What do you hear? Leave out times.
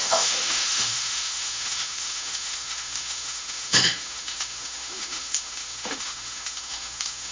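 Chopped onion and crab sticks sizzling in hot oil in a wok, with a metal spatula scraping and tapping against the pan now and then.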